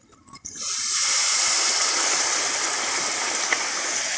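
Water poured into a hot kadai of fried masala and oil, hitting the pan about half a second in with a sudden loud hiss of steam that carries on as a steady sizzle.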